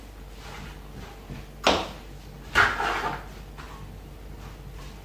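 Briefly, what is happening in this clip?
Wooden spatula scraping and knocking against a wok as the fried rice mixture is stirred: a few separate strokes.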